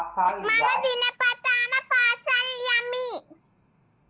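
A child singing a short line of evenly paced, held notes, the last one drawn out and ending about three and a half seconds in. It follows a moment of the child speaking.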